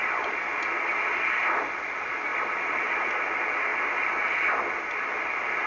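Icom IC-R8500 communications receiver in upper sideband, giving a steady shortwave hiss as the dial is tuned across the 24 MHz band. A few faint whistles sweep up and down in pitch as it passes weak signals.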